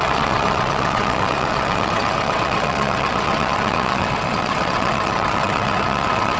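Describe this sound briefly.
Compact tractor's diesel engine running steadily under load as it drags a 6,000-pound boiler on wooden skids by chains.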